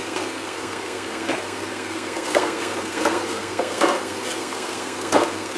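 Thick onion-tomato masala sizzling in a stainless steel kadai, stirred with a wooden spatula that scrapes and knocks against the pan about seven times.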